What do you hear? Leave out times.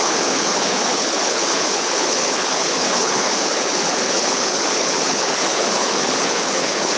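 Floodwater churning and splashing against a moving suburban electric train as it ploughs through flooded tracks.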